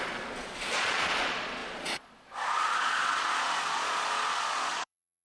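Whoosh transition effect about half a second in, fading away, followed by a steady hiss-like tone that cuts off abruptly to silence near the end.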